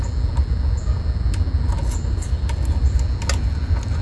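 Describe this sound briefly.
Scattered light clicks and small plastic rattles of low-voltage control wires and wire nuts being handled, over a steady low rumble.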